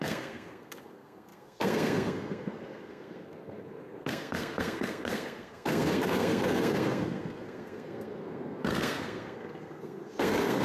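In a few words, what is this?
firework cake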